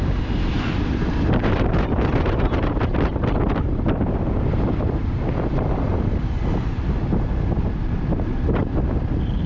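Wind rushing over the microphone of a motorcycle riding at about 40 km/h, with the bike's engine and road noise underneath.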